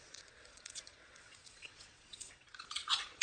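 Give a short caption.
A person chewing a mouthful of homemade cheese pizza close to the microphone.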